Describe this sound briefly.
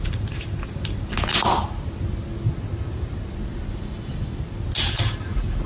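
Small plastic bottle cap clicking.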